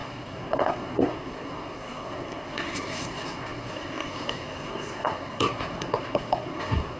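A few scattered light taps and clicks as small screw-top paint-jar lids are set down and the jars are handled on a cloth-covered table. The taps come as a pair about half a second in, then singly, then in a quick cluster in the second half.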